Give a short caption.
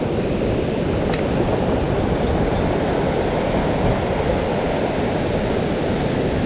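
Ocean surf breaking and washing up over a pebble beach, with wind buffeting the microphone.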